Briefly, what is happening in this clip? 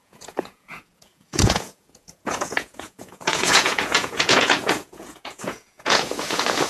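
A CD case being handled and opened.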